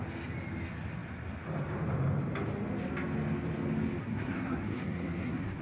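Steady low rumble of heavy machinery with a few sharp metallic clanks, from steel being cut up for scrap.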